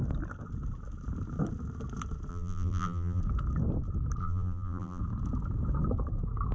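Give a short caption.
Water noise from an action camera in and at the sea.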